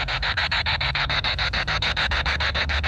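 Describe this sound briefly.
Handheld spirit box sweeping through FM radio stations: a continuous rapid, choppy static hiss.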